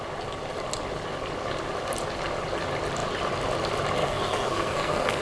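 Thick split-pea mixture simmering in a large pot over a gas flame: a steady bubbling hiss with a few faint pops.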